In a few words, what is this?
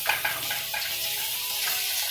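frying pan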